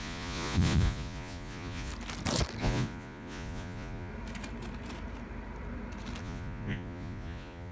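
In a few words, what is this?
bubble wrap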